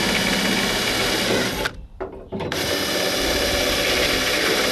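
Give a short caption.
Cordless 20-volt drill running a step bit into the pickup's body panel, opening screw holes up to a quarter inch.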